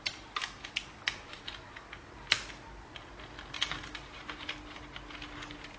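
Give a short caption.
Irregular small clicks, taps and light scrapes from hands fitting cables and plastic and metal parts into an open ThinkPad T430 laptop chassis, with a few sharper clicks scattered through.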